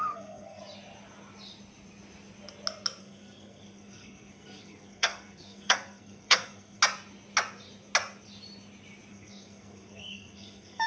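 Parakeet beak clicks: six sharp clicks about half a second apart, as a ringneck parakeet nibbles at an Alexandrine parakeet's beak, after a short gliding parakeet call at the start and two lighter clicks. A few brief chirps come near the end.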